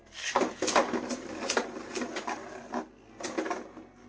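A Beyblade Burst top is ripped from its launcher into a plastic stadium about half a second in. Two spinning tops then rattle and clash against each other and the stadium walls in a run of sharp clacks.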